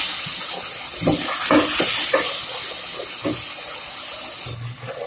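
Onion-tomato masala sizzling in hot oil in an aluminium pot as it is fried (bhuna), with a wooden spatula stirring and knocking against the pot a few times. The sizzle drops away near the end.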